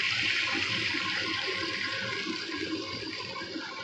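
Hot sauce pouring from a wok onto a plate of steamed tofu: a steady splashing pour that eases off near the end.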